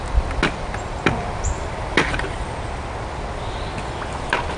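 About four sharp, irregular knocks, the loudest about two seconds in, from a long pool net pole knocking against the concrete pool edge as it is handled.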